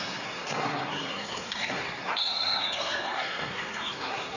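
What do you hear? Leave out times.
Dodgeball game in a large sports hall: players shouting and calling to each other, with balls repeatedly hitting and bouncing on the wooden floor, echoing around the hall.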